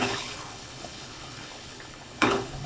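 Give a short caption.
Nimki frying in a kadai of hot oil with a faint, steady sizzle.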